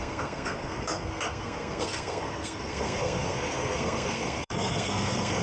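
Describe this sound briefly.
Metal lathe in a workshop: a few light metallic clinks of tools and parts being handled over a steady machine hum.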